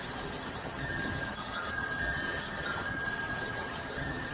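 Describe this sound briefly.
Wind chimes tinkling.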